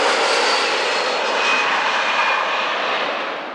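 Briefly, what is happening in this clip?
Jet engines of McDonnell Douglas MD-11 freighters passing low on landing approach: loud jet noise with a high steady whine.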